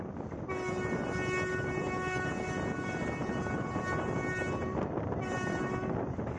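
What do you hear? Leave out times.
Train horn sounding over the steady rush of wind and running noise of a moving train.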